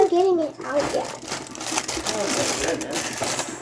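Packaging being handled, crinkling and rustling for about two seconds, after a brief voice at the start.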